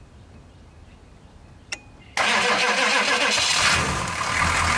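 1985 GMC's 6.2 diesel V8 starting on a portable jump starter, its own batteries dead and its glow plugs already run. After a quiet spell and a click, the starter cranks it suddenly about two and a half seconds in; the engine catches within about a second and a half and settles into a steady idle.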